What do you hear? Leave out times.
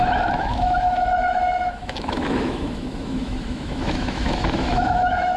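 Ibis Ripmo AF mountain bike rolling fast down a dirt singletrack, its tyres and frame giving a continuous rattling rumble.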